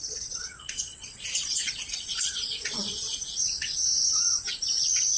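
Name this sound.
bird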